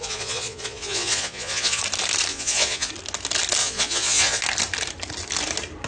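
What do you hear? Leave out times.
Crinkly plastic wrapper of a Nestlé Munch Nuts chocolate bar being torn open and handled, with dense, irregular crackling as the bars are pulled out.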